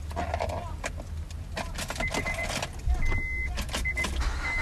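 Inside a Honda Ridgeline's cab, the key clicks in the ignition and the dashboard warning chime gives several short, high beeps while the ignition is switched on, just before the engine is started.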